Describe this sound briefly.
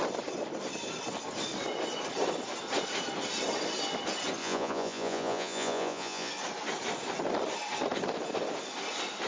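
Steam train running, heard from an open carriage window behind the locomotive.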